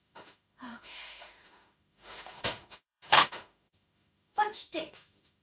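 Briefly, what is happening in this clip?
A heat gun dropped.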